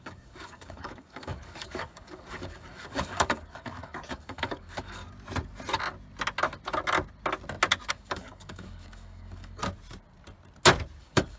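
Plastic lower dash trim panel being wiggled onto its guide pins, knocking and scraping against the dash in irregular clicks, then snapping in with two sharp clicks near the end.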